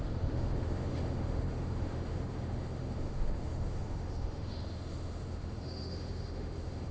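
Steady low rumble of a vehicle driving slowly, heard from inside the cabin. A few faint, short, high whistling tones come and go in the second half.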